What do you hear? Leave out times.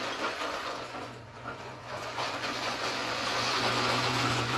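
3D-printed G-scale Stephenson's Rocket model train running on its track: the small electric motor in the tender whirs and the wheels rattle over the rails.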